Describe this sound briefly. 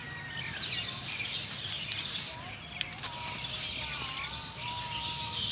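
Dry sand-cement crumbled and sifted by hand.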